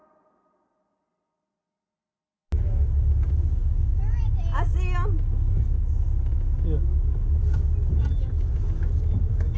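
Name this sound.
4x4 vehicle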